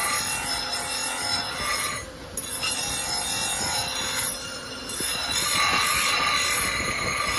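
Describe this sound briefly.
Steel hunting-axe head being ground on a spinning abrasive wheel on a belt-driven shaft: a high-pitched grinding with steady ringing tones as the blade edge is shaped.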